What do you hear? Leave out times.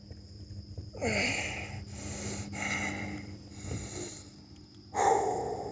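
A man's breath.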